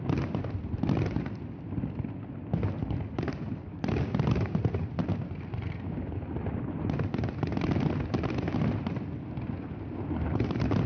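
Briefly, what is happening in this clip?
Fireworks display.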